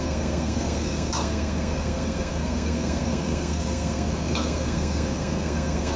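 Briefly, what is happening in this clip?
Laser cutter running while it cuts a honeycomb pattern into a wooden board: a steady hum and hiss of the machine, with three faint ticks.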